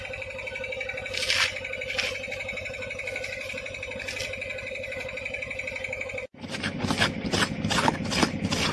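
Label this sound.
ladle stirring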